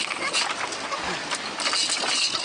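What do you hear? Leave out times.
Wind buffeting the microphone and sea noise on an open boat: a rough, uneven rushing with frequent crackles.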